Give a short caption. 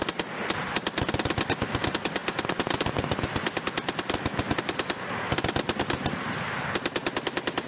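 Several M240 belt-fed machine guns firing bursts along a firing line. Short and long bursts from different guns overlap, so the rapid shots run almost without a break, with only brief pauses.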